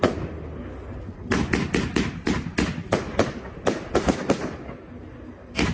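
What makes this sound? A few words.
fireworks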